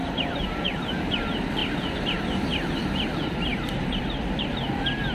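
Rapid high chirps, each falling quickly in pitch, several a second and somewhat irregular, over steady city street noise.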